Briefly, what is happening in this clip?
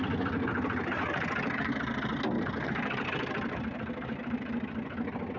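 Fiat 480 tractor's three-cylinder diesel engine running, heard from the driver's seat.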